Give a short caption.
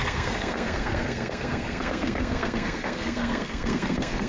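Mountain bike riding over rough, rocky trail: a steady rush of tyres on dirt and rock, with many small knocks and rattles from the bike throughout.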